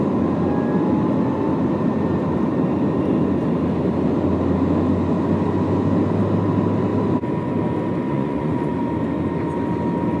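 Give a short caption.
Jet airliner cabin noise heard at a window seat over the wing: the steady rush of the turbofan engines and airflow, with a faint steady whine on top.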